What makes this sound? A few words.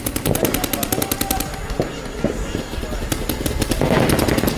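paintball marker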